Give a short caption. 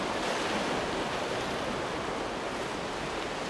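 Surf and choppy inlet water washing steadily, with wind buffeting the microphone.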